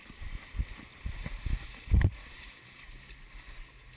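Irregular low thumps and rustling from a body-worn action camera jolting with its wearer's steps over a mud and dirt course, over a light hiss of wind on the microphone. One heavy thump comes a little over two seconds in.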